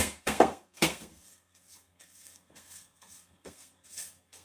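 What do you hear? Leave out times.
A broom sweeping a hardwood floor, with scattered sharp knocks and taps of the broom and its handle.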